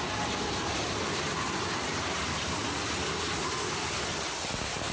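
Big Thunder Mountain Railroad mine-train roller coaster running along its track, a steady loud rumble and rush of noise.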